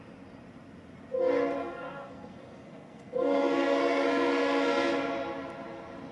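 Locomotive air horn sounding a chord of several notes: the fading end of a blast at the start, a short blast about a second in, then a longer blast about three seconds in that holds for about two seconds and dies away.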